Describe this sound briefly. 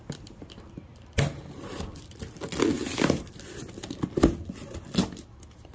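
Cardboard box being opened: a knife slitting the packing tape and the tape tearing loose, with the cardboard flaps scraping.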